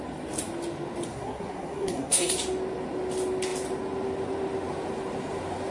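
Light clicks and scuffs of a Belgian Malinois puppy's paws and claws on a wooden floor as it trots about, loudest about two seconds in, over a steady faint hum.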